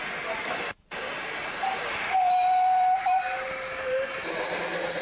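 Steady steam hiss from a Quarry Hunslet steam locomotive's cylinder drain cocks, broken by a brief gap about a second in. About two seconds in a steam whistle sounds loudly for about a second, then drops to a lower note before stopping.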